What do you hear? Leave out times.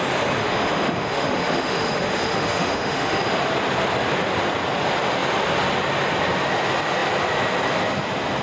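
JR Shikoku 2000 series diesel express train running past at close range: a steady rumble of engines and wheels on the rails.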